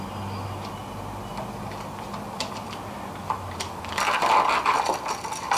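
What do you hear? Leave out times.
Light metallic clicks and taps of pliers and a screwdriver on solid copper wire and the terminal screws of a three-way toggle switch as the wires are hooked on and tightened. The clicks come scattered.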